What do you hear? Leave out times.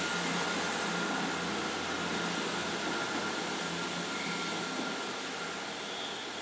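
A Class 158 diesel multiple unit pulling away under power.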